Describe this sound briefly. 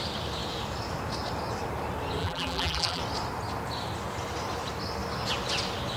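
Small birds chirping over the low rumble of a distant freight train rolling by.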